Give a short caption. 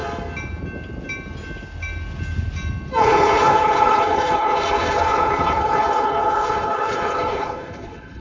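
Norfolk Southern diesel locomotive's multi-chime air horn sounding long, long, short, long: the grade-crossing signal. Underneath it runs the low rumble of the locomotive's diesel engine.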